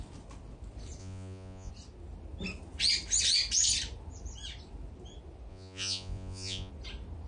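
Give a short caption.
Sparrows chirping in short, scattered calls.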